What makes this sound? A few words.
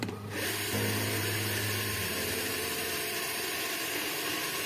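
lathe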